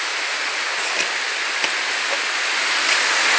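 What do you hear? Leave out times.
Water rushing over a stepped concrete dam spillway.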